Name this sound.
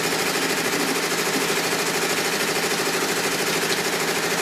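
embroidery machine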